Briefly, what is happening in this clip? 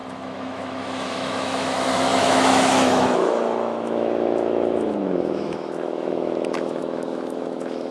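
A truck on the highway approaching and passing close by at speed.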